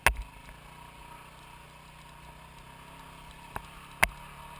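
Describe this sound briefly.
Off-road motorcycle engine running at steady, even revs while riding a trail.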